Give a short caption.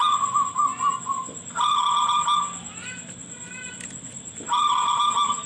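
Zebra dove (perkutut) cooing.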